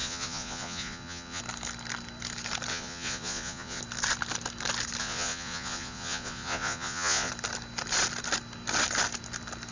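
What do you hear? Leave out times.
A cardboard trading-card box being cut open and a foil card pack handled and torn open.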